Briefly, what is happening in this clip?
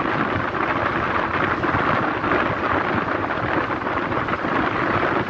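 Wind rushing over the microphone with the road and engine noise of an open vehicle travelling along a road.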